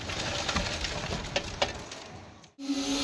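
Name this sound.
concrete vibrator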